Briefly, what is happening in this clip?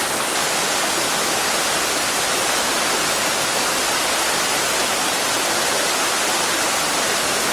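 A steady, even hiss like static or rushing water, unchanging throughout, with no distinct train or engine sounds standing out.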